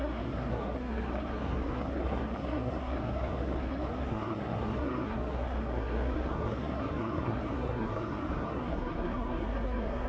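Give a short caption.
Liebherr LTM1350-6.1 mobile crane's engine and machinery running: a loud, steady rumble.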